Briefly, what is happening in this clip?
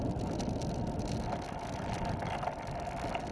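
Steady rushing noise of a Catrike 700 recumbent trike riding at speed on pavement: wind on the microphone and tyre noise on the road, with a faint steady hum.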